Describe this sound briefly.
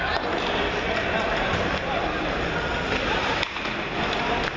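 Youth ice hockey game heard from the stands: skates scraping on the ice and voices calling out.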